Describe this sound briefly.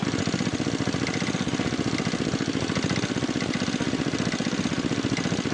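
Kubota Auto Engine BZGR-type gasoline stationary engine running with a fast, even firing beat.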